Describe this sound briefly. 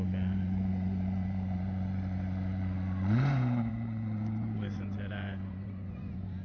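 A car engine idling steadily and loudly.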